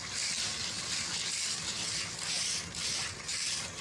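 Hand tools scraping and spreading wet concrete in repeated strokes, about one a second.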